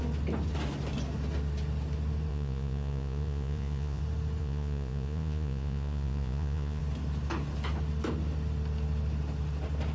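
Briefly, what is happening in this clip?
XCMG XE215C crawler excavator's diesel engine running steadily under load as the machine climbs onto a lowbed trailer, with a steady whine coming and going.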